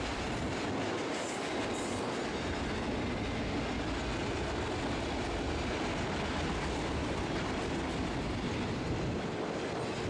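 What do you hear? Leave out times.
Freight train of autorack cars rolling past at close range: a steady, loud noise of steel wheels running on the rails and the cars rattling.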